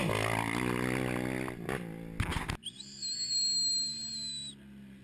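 An off-road rally vehicle's engine running at high revs as it passes close by, its pitch falling as it goes past. After a few sharp clicks the sound cuts abruptly to a high, steady whistling tone lasting about two seconds.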